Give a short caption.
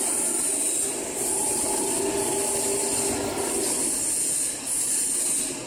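Drive of a stainless-steel V blender running as its V-shaped mixing body rotates.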